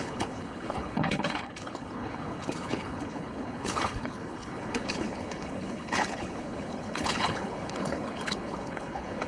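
Scissors snipping wet hair in short, scattered snips, with one louder knock about a second in, over a steady background hiss.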